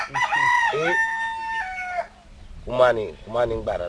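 A rooster crows once, a single call of about two seconds that rises, holds high and then drops in steps. A man speaks briefly after it.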